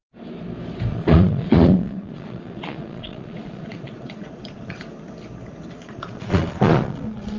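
Small clicks and knocks of a mini Australian shepherd puppy eating kibble from a stainless steel bowl, with a few louder knocks and clatters about one and a half seconds in and again near the end.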